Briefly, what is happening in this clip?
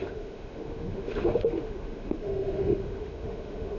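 Muffled underwater sound heard through a waterproof camera housing: a steady low murmur with occasional short knocks and clicks.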